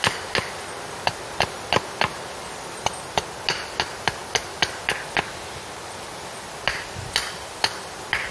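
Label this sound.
hatchet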